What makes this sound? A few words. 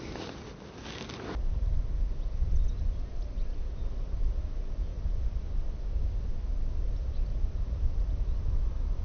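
wind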